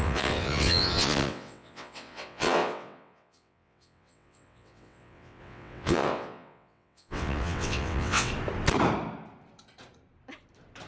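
Gunshots fired one at a time from a handgun at an indoor shooting range: about four sharp cracks spaced a second or more apart, each followed by a short echo off the range walls.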